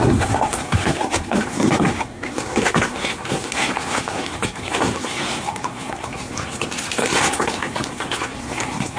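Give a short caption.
A cat and corgis eating saury: wet chewing and crunching of the fish.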